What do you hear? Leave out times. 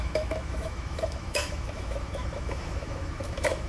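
Handling clicks and taps from a plastic oil filter housing cap as a new paper cartridge filter element is fitted onto it: scattered light ticks with a few sharper clicks.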